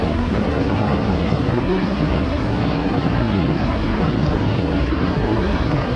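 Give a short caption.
Kawasaki Z750 motorcycle running at road speed, its inline-four engine droning steadily under heavy wind rush on the microphone.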